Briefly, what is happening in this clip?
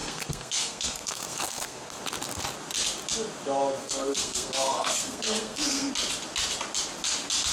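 A dog's claws clicking and scratching rapidly and irregularly on a wooden surface as it paws at it.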